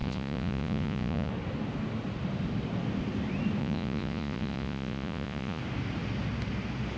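Steady outdoor wind noise on the microphone, with a few faint high peeps about three and a half seconds in.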